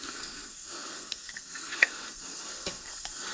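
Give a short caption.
Bow drill in use.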